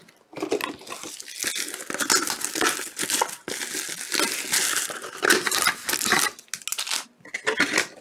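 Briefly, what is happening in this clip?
Packs of 2019-20 Panini Chronicles Soccer trading cards being torn open, their wrappers crinkling, in irregular handling bursts with short pauses between them.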